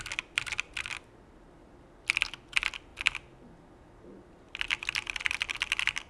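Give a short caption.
Mechanical keyboard typing on a Geonworks Frog with lubed Epsilon linear switches in an aluminum plate and CRP R4 keycaps. It opens with four short bursts of rapid keystrokes.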